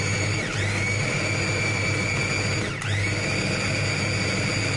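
Electric mini food chopper's motor running steadily with a high whine, chopping a thick soft-cheese spread mixture. Twice, just under a second in and about three seconds in, the motor slows and spins back up.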